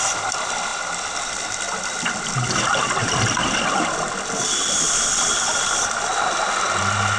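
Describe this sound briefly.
Scuba diver breathing through a regulator underwater.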